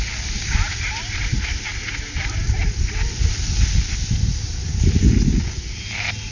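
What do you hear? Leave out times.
Wind buffeting an action camera's microphone on a downhill ski run, an uneven low rumble, with the scrape of skis over groomed snow.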